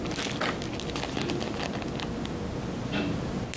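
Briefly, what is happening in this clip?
Handling noise of a metal pen-size flashlight being turned over, unscrewed and handled.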